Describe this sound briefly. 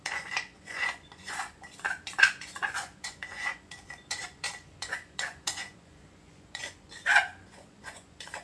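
Plastic spoon scraping and knocking inside a clay mortar as papaya salad is scooped out: quick repeated strokes, a short pause, more strokes.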